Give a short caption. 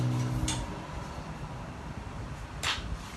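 A few sharp plastic clicks and knocks as LEGO robots and pieces are picked up and set down on the arena floor.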